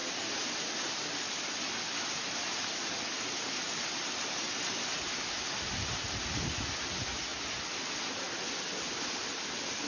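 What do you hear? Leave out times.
Tall waterfall plunging from a cliff into a pool: a steady, even rush of falling water.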